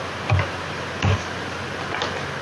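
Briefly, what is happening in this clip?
A few separate clicks of computer keyboard keys being pressed, about five of them with quiet room tone between.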